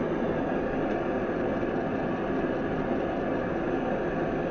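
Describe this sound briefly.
Hand-held gas torch on a screw-on gas cartridge, its flame running steadily.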